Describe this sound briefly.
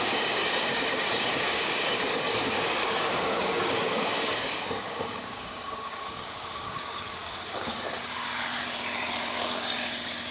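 Freight train of flatcars rolling past at close range, steel wheels running loudly over the rails.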